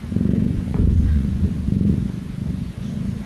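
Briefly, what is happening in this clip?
Mother cat purring softly while her kittens nurse, a low rumble that swells and fades with each breath.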